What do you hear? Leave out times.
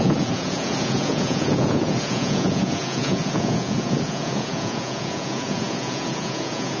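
Cyclone wind gusting through coconut palms and trees with heavy rain, the gusts buffeting the microphone in a loud, uneven rumble under a steady hiss.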